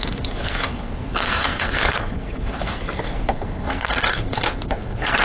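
Paper gift bags and envelopes rustling and crinkling in several short bursts as they are handled and slid about.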